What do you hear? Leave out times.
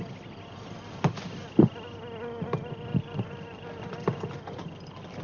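Irregular knocks, scuffs and scrapes of boots and hands on limestone rock as a climber with a heavy pack picks his way over it. Behind them runs a steady high insect buzz.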